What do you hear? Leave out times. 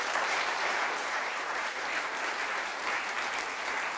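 Studio audience applauding steadily as the guest comes on.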